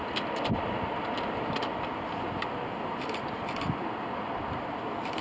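Airbus A340-600's four Rolls-Royce Trent 500 engines at takeoff thrust, a steady jet roar with a faint whine as the airliner lifts off and climbs. A single low thump about half a second in.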